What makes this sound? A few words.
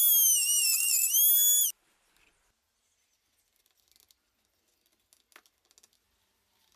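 power drill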